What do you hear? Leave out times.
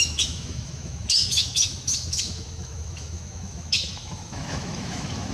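Short, high-pitched chirping animal calls.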